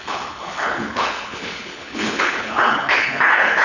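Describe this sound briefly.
Table tennis rallies: the ball clicks off the rubber-covered bats and bounces on the table in a quick back-and-forth of sharp pings.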